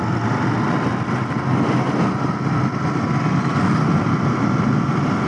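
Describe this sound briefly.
Royal Enfield Continental GT 650's 648 cc parallel-twin engine running steadily while the motorcycle is ridden along a road, mixed with wind and road rush.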